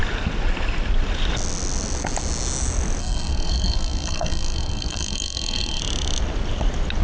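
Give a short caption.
Shallow water lapping and sloshing around a waterproof action camera held at the waterline.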